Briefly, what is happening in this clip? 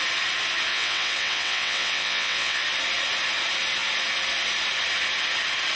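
Pneumatic air motor driving a split-frame clamshell pipe cutter as its tool bit cuts into a steel pipe.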